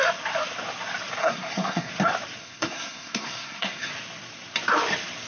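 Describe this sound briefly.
A steel ladle scraping and knocking against a metal pot as chicken and potato pieces are stirred and fried in masala, over a soft sizzle.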